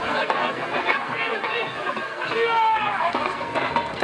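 Several voices shouting and calling over one another at a rugby match, with one louder, drawn-out call a little after halfway.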